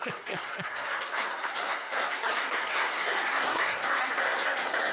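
Audience applauding, the clapping swelling within the first second and then holding steady.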